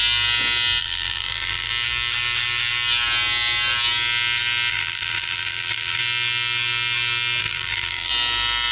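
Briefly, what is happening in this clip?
Electric hair clipper running with a steady buzz while it cuts beard hair along the jawline, with frequent small crackles as the blades bite through the whiskers.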